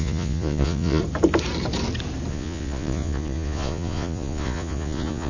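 Gill net being hauled in by hand along the side of an aluminium boat: light knocks and rattles from the net, its floats and the hull, sharpest about a second in, then soft scattered ticks.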